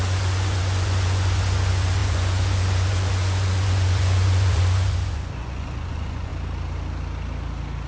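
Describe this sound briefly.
Water spraying and pouring from the leaking gates of a deep canal lock, a steady rushing hiss, over the low steady hum of a narrowboat's engine.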